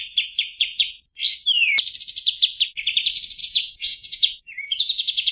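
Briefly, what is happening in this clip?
Bird-lure recording of excited 'kapas tembak' bird calls: a busy, nonstop chatter of high-pitched chirps and rapid trills that repeats in a loop.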